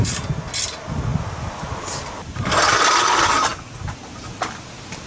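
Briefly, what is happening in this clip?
Metallic clicks and clinks from a stainless drain pipe and its clamp being handled and a wrench being put to the clamp nut.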